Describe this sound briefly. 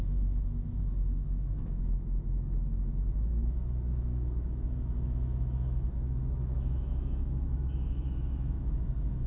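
Motorbike engine running while riding along a road, with a steady low rumble.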